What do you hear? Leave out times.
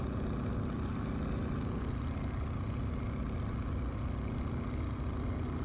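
1941 Boeing Stearman biplane in flight: its radial engine drones steadily at cruise, with air rushing past the open cockpit.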